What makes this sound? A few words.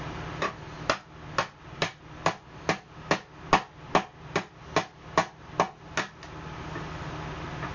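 hammer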